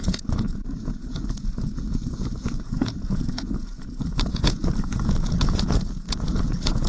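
Specialized Stumpjumper 6Fattie mountain bike ridden down a forest singletrack with its plus-size knobby tyres rolling over roots, rock and dirt. The bike rattles and clacks throughout, louder as the speed builds. A steady buzzing tone comes in near the end.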